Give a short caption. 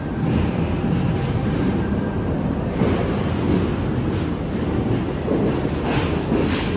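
Sydney Trains Tangara (T set) electric train running in from the tunnel and along an underground platform: a steady rumble with a few sharp clacks from the wheels on the rails and faint high squealing tones at times.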